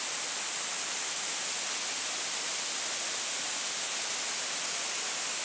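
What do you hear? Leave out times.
Multi-tiered waterfall: water rushing steadily down the cascades as an even, unbroken hiss.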